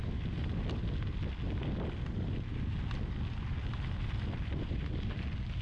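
Wind buffeting the microphone: a steady, deep rumble with no let-up.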